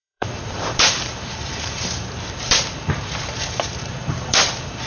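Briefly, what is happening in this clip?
A shovel blade chopping into dirt.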